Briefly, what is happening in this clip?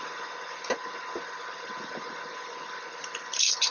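A steady hum throughout.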